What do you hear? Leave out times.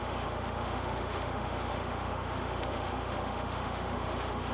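Fendt 209 F tractor engine running steadily.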